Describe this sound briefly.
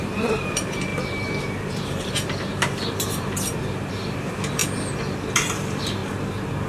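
Metal forks clinking and scraping against a metal serving tray while boiled lamb-head meat is picked apart, in irregular sharp clicks.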